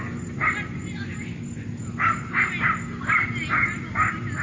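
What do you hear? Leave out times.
Short animal calls in quick runs of several, with pauses between.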